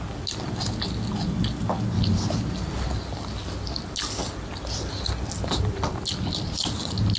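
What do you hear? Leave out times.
Close-up chewing and mouth sounds of a person eating biryani rice by hand: quiet.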